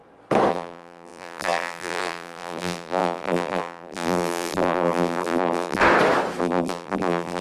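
Cardboard box and styrofoam packing being handled on a stone countertop: a series of sharp knocks and thumps, with scraping and rustling of cardboard, foam and plastic between them.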